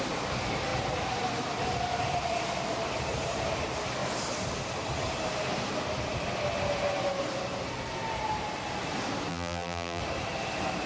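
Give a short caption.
Tokaido Shinkansen 300-series train pulling into the platform and braking: a steady rumble, with the whine of its VVVF inverter drive falling in pitch as it slows.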